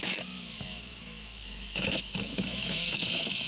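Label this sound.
dirt bike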